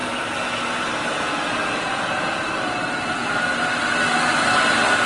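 Large forklift's engine running steadily as the machine drives with a loaded bin on its forks.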